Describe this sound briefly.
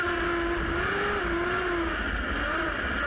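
Compact speedcar's engine heard from on board while racing on a dirt speedway, loud and steady.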